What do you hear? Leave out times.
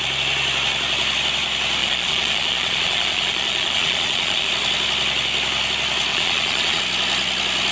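Sawmill machinery running steadily.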